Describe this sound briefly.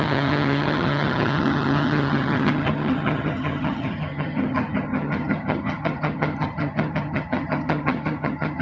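Hydraulic excavator running with a jaw crusher bucket at work: a fast, steady clatter of stone being crushed over the drone of the engine and hydraulics.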